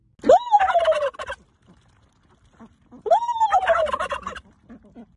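Domestic turkey toms in strut display gobbling twice, each gobble about a second long and the two about three seconds apart.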